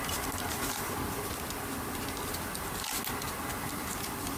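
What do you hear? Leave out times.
Plastic twisty-puzzle cube being scrambled by hand.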